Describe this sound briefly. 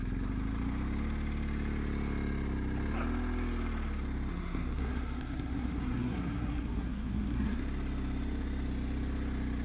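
BMW R1250 boxer-twin motorcycle engine running steadily on the move.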